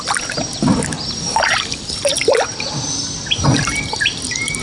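Small splashes, drips and trickles of water around a small fiberglass boat being paddled through floodwater, a few strokes roughly a second apart. Faint bird chirps come in near the end.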